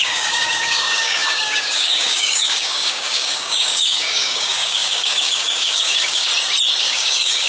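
A steady chorus of high chirps and trills, like birdsong or night insects, with a fast pulsing trill about midway and a few sharper, louder chirps.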